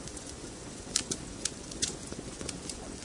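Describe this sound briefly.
Wood fire burning in a fireplace: irregular sharp crackles and pops over a soft steady rush of the flames.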